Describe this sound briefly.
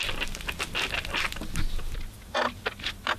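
Unpacking by hand: a small cardboard box being opened and bubble wrap rustling and crinkling around aluminium parts.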